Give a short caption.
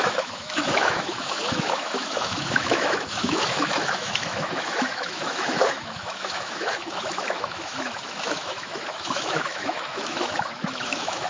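Small lake waves lapping and splashing at the shore in an irregular, continuous wash.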